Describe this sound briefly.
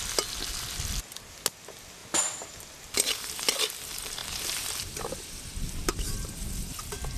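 Mustard oil sizzling and hissing in a hot wok over a wood-fired stove.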